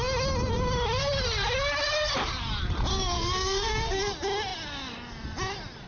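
Novarossi .28 nitro engine of a 1/8-scale Losi 8ight XT truggy, revving up and down with a high-pitched whine as the truck is driven. It eases off and falls to a low note about five seconds in, then picks up again.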